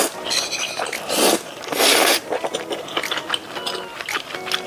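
A person slurps noodles in sticky malatang broth off a spoon: three loud sucks in the first two and a half seconds, then chewing with many small clicking mouth sounds.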